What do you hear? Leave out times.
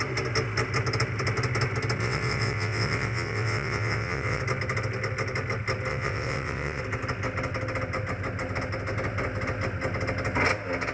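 A vintage stand-up jet ski's brand new two-stroke engine, running on 30:1 premix, idles steadily and fast after being started.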